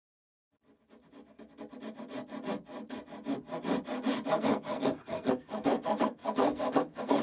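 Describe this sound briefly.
Brass-backed hand backsaw cutting a kerf into a wooden rail, in steady back-and-forth rasping strokes.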